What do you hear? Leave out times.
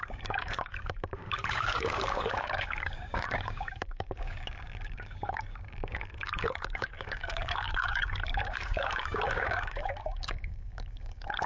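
Water rushing and gurgling around an underwater GoPro housing moving with a sailing yacht, rising and falling in surges with many short splashy clicks as the camera breaks the surface.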